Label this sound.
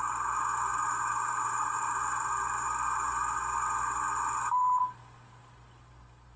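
sound effect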